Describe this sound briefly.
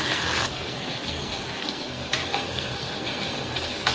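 Chicken liver deep-frying, submerged in hot oil.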